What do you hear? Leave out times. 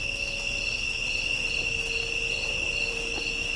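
Night insect chorus: a steady high-pitched trilling.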